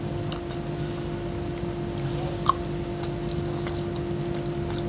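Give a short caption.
Close-miked chewing and mouth sounds of a person eating chickpea dal with her fingers: scattered sharp wet clicks and lip smacks in small clusters, over a steady low hum.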